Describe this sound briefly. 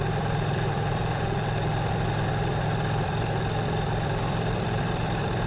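Honda NC700X's 670 cc parallel-twin engine running steadily while the motorcycle is ridden along a road, heard on board.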